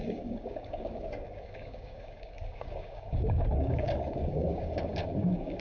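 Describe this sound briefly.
Underwater bubbling and churning heard through a submerged camera.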